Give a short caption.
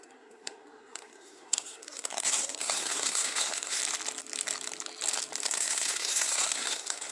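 A faint steady hum with a few soft clicks.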